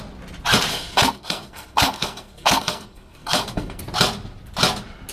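Airsoft guns firing single shots: about seven sharp cracks at an irregular pace, roughly one every half second to second.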